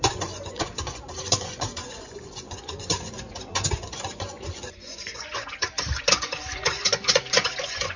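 Wire whisk beating eggs, oil and water in a stainless steel bowl: rapid clicking and scraping of the wires against the metal, starting about a quarter second in.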